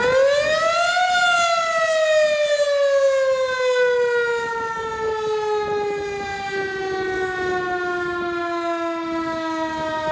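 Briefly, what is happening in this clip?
Outdoor warning siren sounding a very short blast.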